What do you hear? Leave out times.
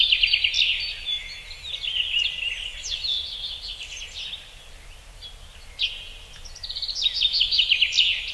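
A songbird singing the same short phrase again and again.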